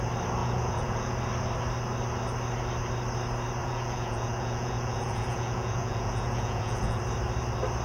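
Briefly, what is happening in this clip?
Night insect chorus, crickets calling steadily in high continuous trills, over a steady low hum.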